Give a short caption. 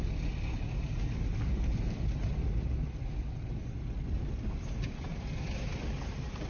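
Steady low rumble of a car's engine and tyres, heard from inside the cabin while driving.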